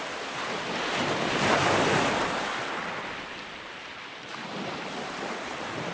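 Ocean surf washing onto a sandy beach: a steady rush of waves that swells to its loudest about one and a half seconds in, then eases off.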